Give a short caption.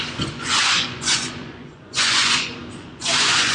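Long-handled mops wiping a vinyl wrestling mat: a run of irregular swishing strokes, some short and some drawn out, over a faint steady hum.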